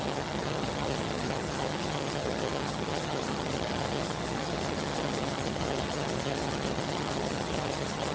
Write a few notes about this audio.
Stream of sound, Cicadas sound, Hot weather, Zoom H2n MS+XY